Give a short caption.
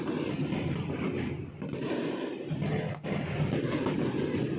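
Fireworks going off in a dense, continuous barrage of overlapping bangs and crackling, with no pause.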